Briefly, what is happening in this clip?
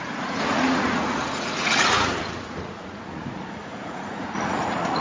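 Road vehicles passing on the street.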